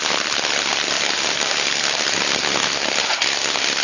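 Cordless impact driver hammering a hex bolt through a wooden block into the wall, a fast continuous rattle of impacts with a brief break about three and a half seconds in.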